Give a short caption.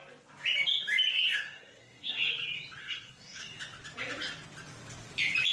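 Red-whiskered bulbuls singing.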